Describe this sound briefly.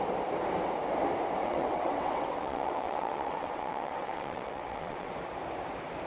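Bucharest Metro train in motion, heard from inside the passenger car: a continuous running rumble of the car on the track.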